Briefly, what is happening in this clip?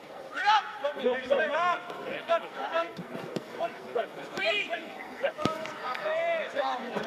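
Footballers' voices shouting and calling to one another across the pitch during open play, with a few sharp knocks of the ball being kicked.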